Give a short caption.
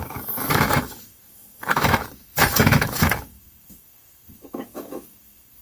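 Sheet-metal transmission oil pan shifted and handled on a wooden bench: a series of separate clanks, knocks and scrapes of metal on wood.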